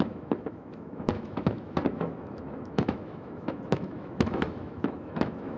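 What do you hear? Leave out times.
Fireworks display with shells bursting in quick succession.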